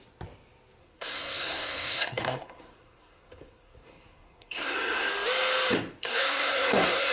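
Cordless drill driving screws into a wooden boat frame: three runs of the motor whine, about a second or two each, the second stepping up in speed partway and the last the longest.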